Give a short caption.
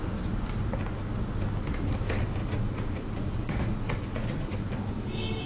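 Typing on a computer keyboard: a few scattered key clicks.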